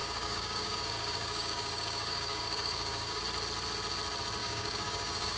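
Fiat Abarth 500's turbocharged four-cylinder engine idling with its old auxiliary belt and tensioner, a steady high-pitched whine riding over the running engine. The owner puts the whine down to the worn belt and tensioner.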